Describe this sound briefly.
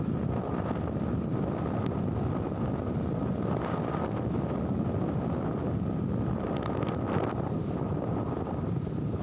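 Wind buffeting the microphone of a phone carried on a moving motorbike, over the bike's engine and tyre noise on the road, with a steady thin whine underneath and a few brief stronger gusts.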